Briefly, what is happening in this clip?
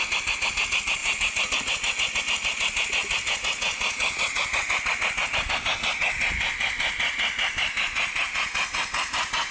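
Homemade steam engine, a 150cc single-cylinder lawnmower engine converted to run on steam from a coal-fired boiler, running with a rapid, even chuffing of steam exhaust over a hiss.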